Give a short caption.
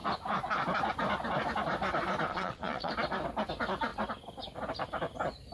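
A flock of penned laying ducks quacking in rapid, overlapping runs of calls.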